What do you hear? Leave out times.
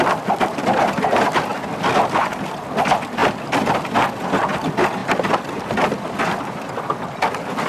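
Thin lake ice cracking, crunching and scraping against the aluminum hull of a G3 boat as it is driven through the ice sheet: a dense, irregular crackle.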